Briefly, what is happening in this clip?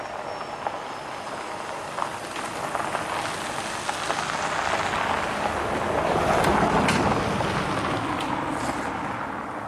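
A car driving along a dirt road and passing close by.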